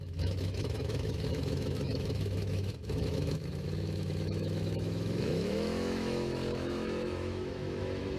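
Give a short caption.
1966 Chevelle's engine running at the drag strip starting line.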